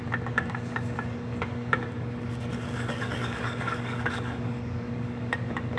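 Butter melting in a small aluminium saucepan, crackling with scattered small pops and a faint sizzle, over a steady low hum.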